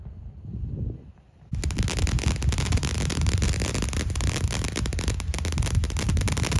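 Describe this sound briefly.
Fireworks: the tail of a shell burst fades away.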